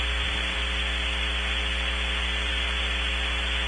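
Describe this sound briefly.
Steady electrical hum and hiss from a nest-box camera's audio feed, with a few faint clicks.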